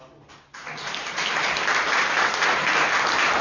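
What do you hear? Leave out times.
The last plucked notes of baroque triple harp and lute die away.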